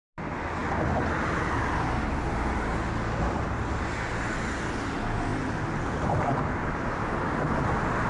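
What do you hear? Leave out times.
Steady road traffic noise from cars on the bridge, swelling now and then as vehicles pass.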